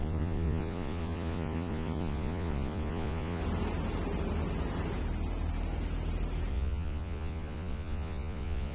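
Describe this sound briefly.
Steady low drone of a passenger ferry's engines with water noise.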